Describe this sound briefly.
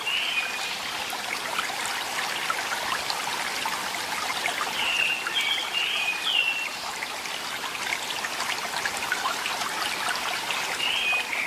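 A shallow mountain stream trickling and splashing steadily over rocks, where a thin stream of water falls down a boulder face.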